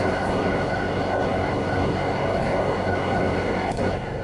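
Diesel-electric locomotive idling: a steady running hum with a steady high whine over it.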